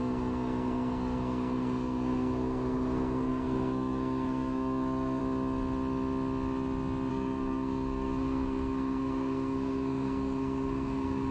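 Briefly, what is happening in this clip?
Tuned 125cc motorcycle engine, with modified intake and exhaust and ignition advanced to 42 degrees, running steadily at high revs while cruising.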